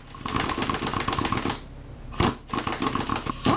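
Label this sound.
impact wrench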